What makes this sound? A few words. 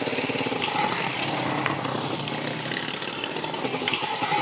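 engine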